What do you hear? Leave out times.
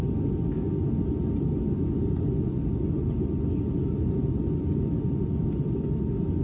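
Steady cabin noise inside an Airbus A320-232 airliner on its approach descent: a loud, even rumble of airflow and its IAE V2500 engines, with a faint steady hum over it.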